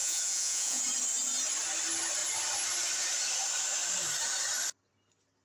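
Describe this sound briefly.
Sliding-table saw running with its blade cutting through a particle board panel, a thin high whine riding over the cutting noise.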